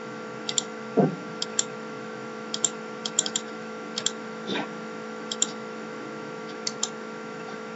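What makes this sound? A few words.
computer mouse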